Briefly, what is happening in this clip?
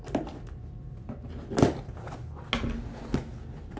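A cardboard box being handled and opened: a series of separate knocks, scrapes and rustles of cardboard and packing tape.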